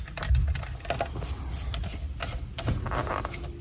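Light clicks and ticks of a hand screwdriver turning Phillips screws into the metal housing of a Uconnect radio unit, with one dull thump about half a second in.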